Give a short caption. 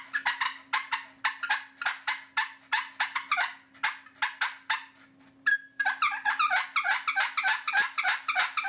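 Wooden push-button turkey call with several striker pyramids worked all together, giving fast runs of rasping purrs that imitate a turkey's fighting purr.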